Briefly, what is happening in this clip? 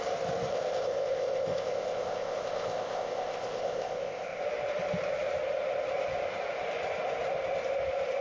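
O scale model train running on three-rail track, its freight cars rolling past: a steady rumbling hum with a few faint clicks.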